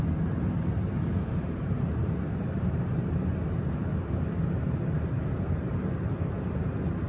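Steady low rumble inside a Schindler 300A hydraulic elevator cab with the doors closed, the sound of the car travelling between floors.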